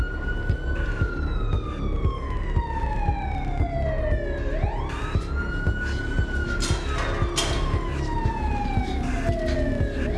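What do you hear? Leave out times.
Police siren wailing: each cycle rises quickly in pitch.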